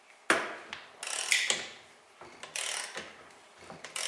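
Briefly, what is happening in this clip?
Socket ratchet wrench working a rust-seized Allis-Chalmers wheel-eccentric pin back and forth.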